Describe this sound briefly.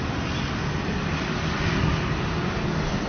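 Steady low rumble of a twin-engine jet airliner's engines as it rolls along the runway.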